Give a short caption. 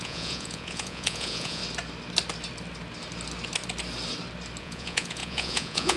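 Typing on a Chonchow tenkeyless membrane gaming keyboard, a fast run of soft key clicks. It is membrane keys, not the Cherry MX Blue switches the keyboard was sold with.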